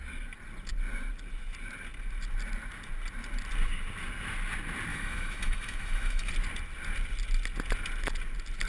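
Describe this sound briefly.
Downhill mountain bike rattling over a rough dirt trail, with a steady rush of tyre and wind noise.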